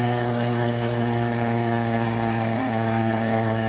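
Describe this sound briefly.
Model aircraft motor and propeller running steadily.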